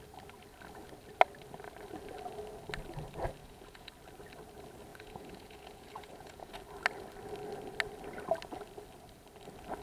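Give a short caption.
Muffled underwater ambience picked up by a GoPro inside its waterproof housing: a steady low hum with scattered sharp clicks.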